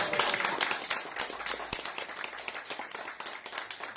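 Audience applauding, loud at first and gradually thinning out and fading.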